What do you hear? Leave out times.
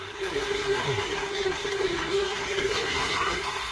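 Kenwood kMix stand mixer running with its dough hook, kneading flour and salted water into dough.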